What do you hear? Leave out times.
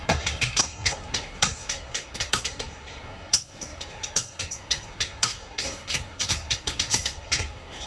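Small hand hammer tapping steel lock parts on a steel block.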